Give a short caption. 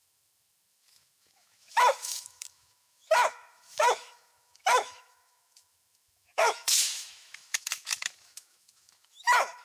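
Treeing Mountain View Cur barking.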